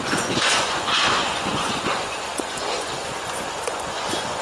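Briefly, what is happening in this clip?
Freight train cars rolling past on the rails, a steady low rumble of wheels.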